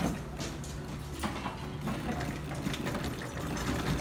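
Claw machine's gantry motors whirring as the claw moves into position, with small clicks over a steady low hum.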